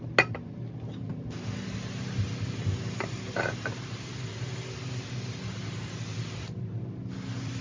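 A sharp click about half a second in, then a pressurized spray hissing steadily for about five seconds, stopping briefly and starting again near the end.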